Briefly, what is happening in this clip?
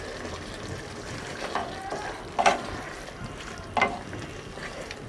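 Wooden spatula stirring fried pointed gourds through a thick, simmering mustard-and-poppy-seed gravy in a metal pot, the gravy sizzling steadily underneath.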